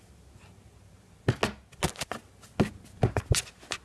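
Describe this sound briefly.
A cat's paws slapping and batting at a hard tabletop as it pounces on a laser-pointer dot: sharp taps in quick irregular clusters, about twenty in all, with pauses between the flurries.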